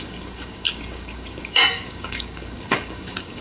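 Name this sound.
fork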